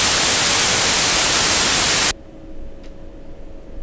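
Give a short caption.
Analog TV static.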